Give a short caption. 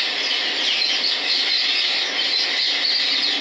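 Indian ringneck parrot chattering continuously in high-pitched calls.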